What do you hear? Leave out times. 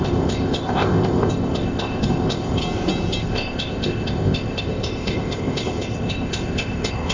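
Passenger train with a diesel locomotive rolling slowly across a road grade crossing: a steady rumble of wheels and cars, with the crossing signal's bell ringing in an even rhythm. Heard from inside a car.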